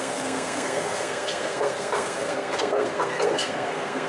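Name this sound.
restaurant ambience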